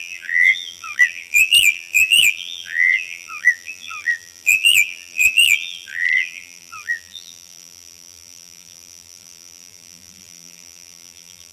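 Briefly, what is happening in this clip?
A bird calling close by.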